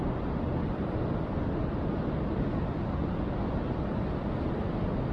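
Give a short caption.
Steady low rumbling noise with no distinct tones or events, even in level.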